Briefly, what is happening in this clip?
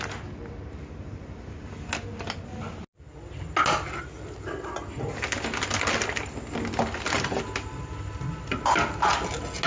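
Eggs handled and set down into an aluminium plate: a few sharp clinks of shell on metal, with the rustle of a plastic bag in between.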